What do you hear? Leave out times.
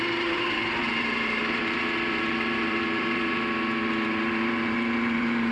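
Automatic wood lathe turning a wooden chair leg: the spindle and cutter head run with a steady hum over the noise of the cut.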